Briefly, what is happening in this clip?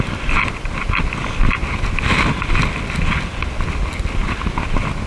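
Mountain bike riding over a leaf-covered dirt trail. Irregular rattling clicks come from the bike jolting over bumps, over a low rumble of tyres on the ground.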